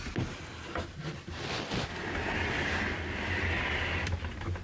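A few sharp clicks and knocks, the loudest a little under half a second in, then a steady whir with a low hum from the running claw machine.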